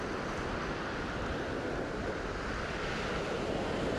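Surf breaking and washing onto a sandy beach, a steady rush of water, with wind buffeting the microphone.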